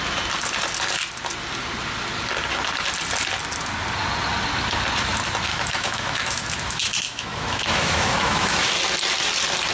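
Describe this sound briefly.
Green (unroasted) Typica Longberry coffee beans poured by hand from a plastic bag into a plastic tray on a kitchen scale: many small rattles and clicks as the beans drop, with crinkling of the plastic bag.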